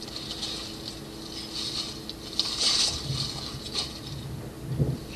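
Soft, irregular rustling and scuffing in dry grass and dead leaves, over a faint steady hum.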